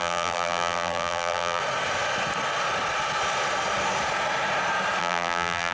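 Boeing C-17A Globemaster III's four Pratt & Whitney F117 turbofans running at taxi power as it taxis: a steady jet whine with several high tones over a broad rush of engine noise.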